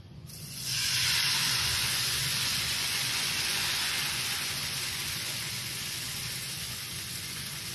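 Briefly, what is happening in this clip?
Thin rava (semolina) dosa batter sizzling as it is poured onto a hot pan.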